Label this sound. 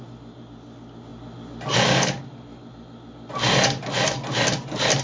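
sewing machine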